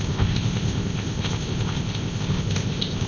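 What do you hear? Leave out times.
Battered tempe gembus frying in a wokful of hot oil: a steady sizzle with scattered crackles and pops.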